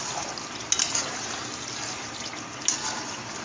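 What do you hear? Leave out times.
Metal spatula stirring and scraping chicken korma with potatoes in an aluminium pot, with a few sharp clinks of metal against the pot over a steady sizzle of the simmering gravy.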